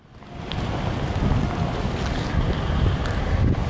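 Wind buffeting the camera microphone: a steady low rumble over street noise, fading in over the first half second, with a louder surge near the end.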